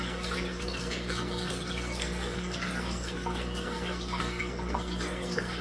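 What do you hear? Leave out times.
Aquarium filter trickling and splashing water at the tank's surface, with a steady low hum underneath.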